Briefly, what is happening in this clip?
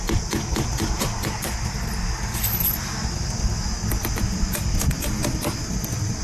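Hammer blows fixing a PVC conduit clamp to a plastered wall.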